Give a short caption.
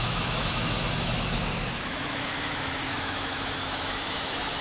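Car-washing equipment running: a steady motor drone with a rushing spray or air noise.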